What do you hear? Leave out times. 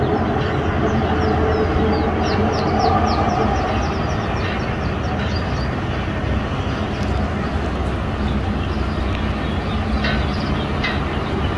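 Boeing KC-135R Stratotanker's four CFM56 (F108) turbofans running at taxi power.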